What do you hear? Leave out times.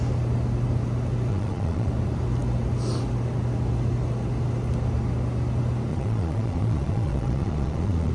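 Steady low drone at an even level throughout, like a machine running nearby.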